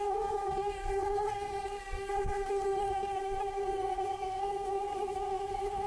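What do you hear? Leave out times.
Mosquito in flight.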